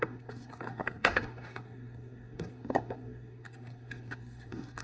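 Scattered clicks, taps and light rustling of a small cardboard gift box being opened one-handed, the sharpest clicks a little over a second in. A steady low hum runs underneath.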